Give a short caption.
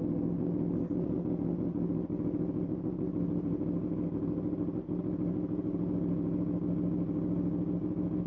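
Yamaha YZF-R1's crossplane inline-four engine, breathing through an Arrow Pro race exhaust, idling steadily just after start-up.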